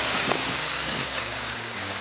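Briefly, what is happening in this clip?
Electric RC off-road buggies racing on a dry dirt track: a steady gravelly hiss of tyres and motors, with many scattered clicks and knocks from the cars.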